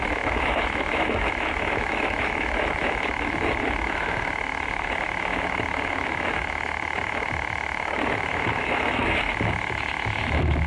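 Small backpacking stove burner running steadily under a steel mug of water, with a constant hiss and faint whistle. Near the end come handling and rustling noises as a drink packet is opened.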